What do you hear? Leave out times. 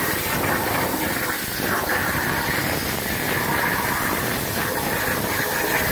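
CNC plasma cutter torch cutting 1/8 inch mild steel: a steady, loud hiss of the plasma arc, which breaks off briefly a few times as the torch stops between cuts.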